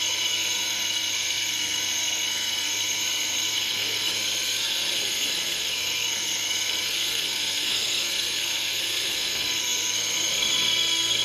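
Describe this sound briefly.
E-sky Big Lama coaxial electric RC helicopter in flight, heard from its onboard camera: a steady high whine of its electric motors and gear train.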